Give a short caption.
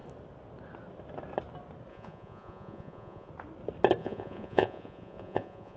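Metal strainer knocking against the rim of a pressure cooker pot as chopped vegetables are tipped in: several sharp metal clinks.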